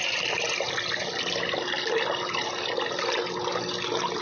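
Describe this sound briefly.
Water-nutrient solution splashing steadily from the NFT channel's return pipe, through a mesh filter, onto the screen over the reservoir.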